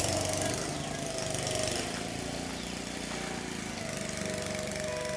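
Motorboat engine running steadily, heard from aboard the boat as it moves along a backwater canal; the sound cuts in abruptly just after the start.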